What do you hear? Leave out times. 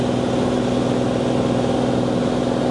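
Cirrus SR22T's turbocharged six-cylinder piston engine and propeller droning steadily in flight, heard inside the cabin. The pitch and loudness hold even throughout.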